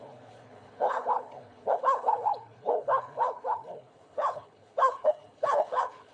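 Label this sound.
dog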